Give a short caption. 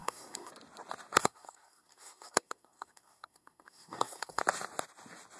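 A puppy scuffling and scrabbling on a rug during rough play.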